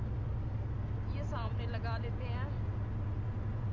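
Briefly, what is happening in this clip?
Semi-truck engine and road noise droning steadily inside the cab while driving, with a deep low hum.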